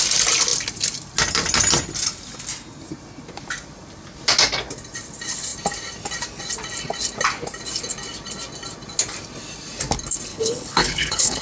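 Rice poured and scraped from a stainless steel bowl into a stainless pot of liquid: a rush of grains at the start, then scattered metal clinks and knocks of the bowl against the pot rim, coming thicker near the end as the last grains are tapped out.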